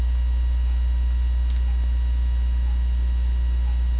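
Steady low electrical mains hum running through the recording, with faint steady higher tones above it and a small click about halfway through.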